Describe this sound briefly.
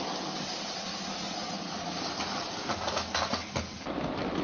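LEGO City battery-powered train motors whirring and wheels rattling along plastic track.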